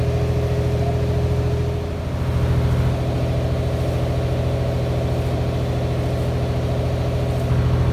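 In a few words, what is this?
boat engine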